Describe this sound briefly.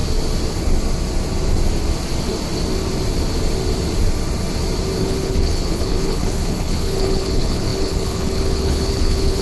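Inside a moving city bus: steady low engine and road rumble, with a hum from the running gear whose pitch slowly drifts up and down.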